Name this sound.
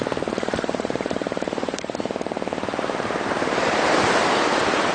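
waves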